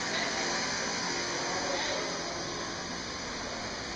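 Steady hum of a busy museum gallery: an even background noise with indistinct voices of passing visitors.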